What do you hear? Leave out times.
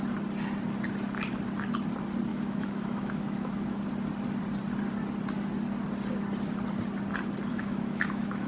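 Close-miked eating sounds of squid curry and rice eaten by hand: wet chewing and small mouth and finger clicks.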